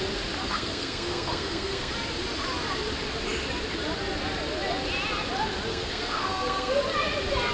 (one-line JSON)
{"title": "Rabbijn Maarsenplein, Den Haag, Nederland - Kids playing", "date": "2015-08-06 14:20:00", "description": "Kids playing on the Rabbijn Maarsenplein. A slightly windy recording but I thought it was nice anyway. The background 'white noise' are the leaves of the plane trees standing there.\nBinaural recording.", "latitude": "52.08", "longitude": "4.31", "altitude": "5", "timezone": "Europe/Amsterdam"}